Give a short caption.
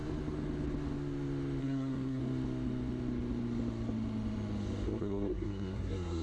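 Kawasaki ZX-10R's inline-four engine on the move.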